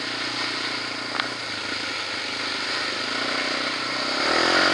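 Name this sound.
ATV engine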